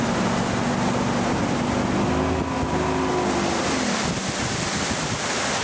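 Bass boat's outboard motor running at speed, with loud rushing wind and water noise. The engine note rises slightly, then falls away about three and a half seconds in, leaving mostly the wind and water rush.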